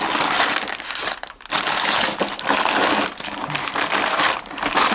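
Clear plastic bags of LEGO bricks crinkling and rustling as they are handled and drawn out of a cardboard box, with a brief pause just before one and a half seconds in.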